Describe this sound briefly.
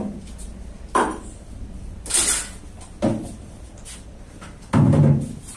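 Irregular knocks and rustles of blankets and quilts being shifted about on a wooden cot.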